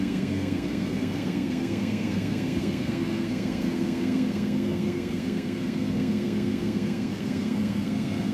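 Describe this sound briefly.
Steam trains 50 3648 and 35 1097 working up a steep incline side by side: a steady rumble of locomotive and wheels on rail with the rush of steam, heard through an open carriage window.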